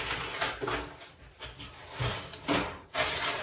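Handling and rummaging noises: irregular rustling and clatter with a few sharp knocks, the sharpest about two and a half seconds in.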